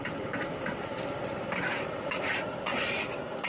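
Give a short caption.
A metal spatula scraping and clanking against a large aluminium wok as fried rice is stirred and tossed, over a steady frying sizzle.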